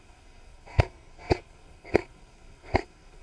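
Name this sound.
airsoft gun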